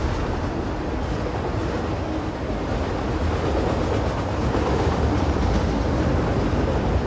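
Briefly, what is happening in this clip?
Freight train of autorack cars rolling past at speed, a steady rumble of wheels on rail with repeated clicks as the wheels cross the rail joints.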